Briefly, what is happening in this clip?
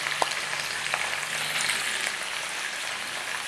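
Raw chicken pieces frying in hot oil with curry leaves in a kadai: a steady sizzling hiss with a few small pops, slowly dying down as the pan cools under the cold meat.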